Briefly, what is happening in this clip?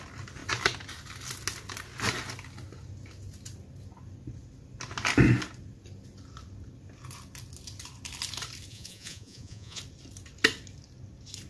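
Close-miked crackling and tearing of flaky puff-pastry burekas being handled and pulled apart, with crinkling of the paper and foil tray, in irregular sharp bursts.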